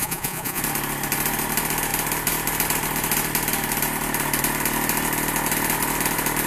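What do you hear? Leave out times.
Small petrol engine driving a wooden propeller on a homemade rig, during a static propeller test.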